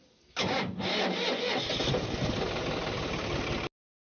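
John Deere 5310 tractor's three-cylinder diesel engine starting suddenly about half a second in, then running loudly, heard close to its exhaust pipe. The sound cuts off abruptly near the end.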